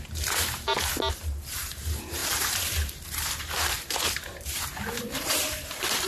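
Footsteps and crackling rustle of dry leaves and grass underfoot, with two short buzzy chirps near the start and about half a second in.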